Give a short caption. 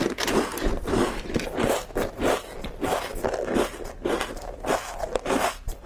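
Crunching and chewing of crinkle-cut chips, close to the mouth, bite after bite.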